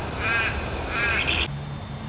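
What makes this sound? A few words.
bird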